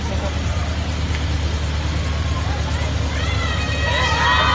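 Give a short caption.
A car engine idling with a steady low hum.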